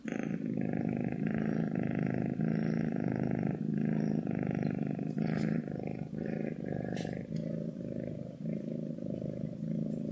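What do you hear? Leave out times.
Dilute calico cat purring while its chin and cheek are rubbed. The purr is steady and swells and eases in regular pulses with each breath.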